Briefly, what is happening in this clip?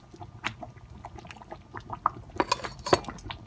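Thick jaggery-and-rice pudding simmering in a steel pan while a steel spoon stirs it.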